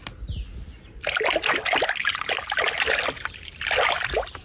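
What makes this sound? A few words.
water splashing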